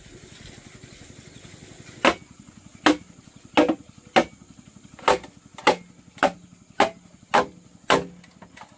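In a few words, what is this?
chopping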